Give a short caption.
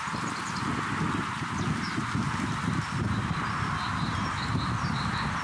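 Gusty wind buffeting the microphone, a low uneven rumble over a steady hiss.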